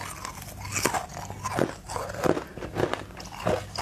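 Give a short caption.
Hard frozen matcha ice being bitten and chewed close to a clip-on microphone: crisp crunches and cracks in quick succession as the ice breaks between the teeth.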